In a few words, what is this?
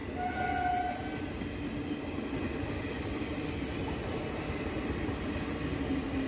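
passenger train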